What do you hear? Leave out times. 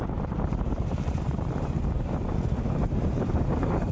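Wind rumbling on the microphone while riding a motor scooter, with the steady engine and road noise of the ride underneath.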